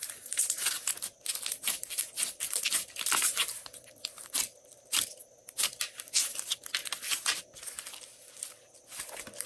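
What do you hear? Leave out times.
Hands squeezing, folding and stretching a glossy slime, making irregular sharp pops and crackles in quick clusters.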